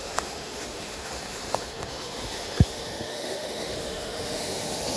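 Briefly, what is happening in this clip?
Electric motor and drivetrain of a Defender 110-bodied RC scale crawler whining as it drives over a forest trail, with a few sharp clicks from the tyres on twigs and stones.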